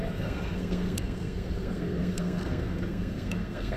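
Busy airport terminal concourse ambience: a steady low hum under indistinct voices of passing travellers, with a few sharp clicks scattered through.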